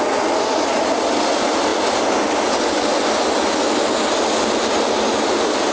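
Metro train passing at speed on the next track in a tunnel: a loud, steady rush of wheel and rail noise.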